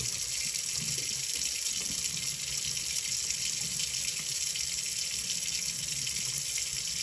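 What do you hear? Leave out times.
Faucet water running steadily into a stainless steel kitchen sink and pouring down through an open basket strainer drain, which is draining freely.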